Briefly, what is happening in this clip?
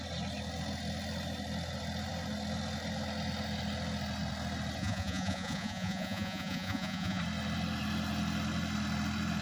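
Sonalika DI-50 RX tractor's diesel engine running steadily under load while pulling a rotary tiller through wet mud, growing gradually louder as it comes closer.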